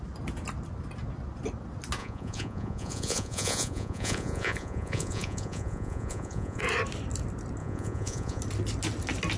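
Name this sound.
handling noise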